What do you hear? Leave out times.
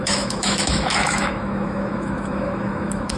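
Thin dry strips of carved soap crunching and snapping between fingertips: crackly clicking in four short bouts, over a faint steady hum.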